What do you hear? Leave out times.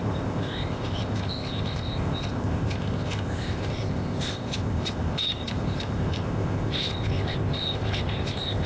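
Birds calling in many short high chirps.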